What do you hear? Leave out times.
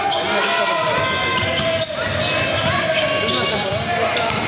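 A basketball bouncing on a hardwood gym floor amid players' voices calling out, echoing in a large hall.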